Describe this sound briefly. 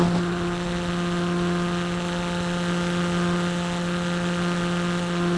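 Parkzone Radian's Firepower 10 brushless electric motor and propeller running at steady cruise throttle, heard from the plane's onboard camera: a constant, unchanging buzzing drone. A few brief rushes of air noise come and go over it.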